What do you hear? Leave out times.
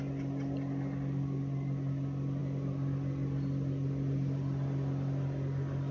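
A distant motorboat engine running steadily, heard as a low, even hum across the water.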